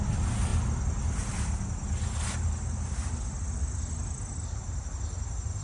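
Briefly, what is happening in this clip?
Crickets chirring steadily in a high, thin pitch over a steady low rumble.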